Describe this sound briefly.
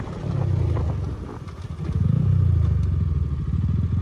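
Motorcycle engine running under way.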